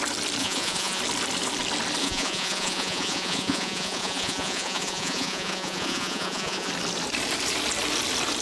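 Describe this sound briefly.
Bacon-wrapped candy bars frying in a pan, a steady sizzle.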